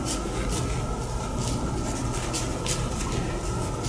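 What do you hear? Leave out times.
Chinese ink brush brushing and dabbing on rice paper as ink wash is laid in hemp-fibre texture strokes.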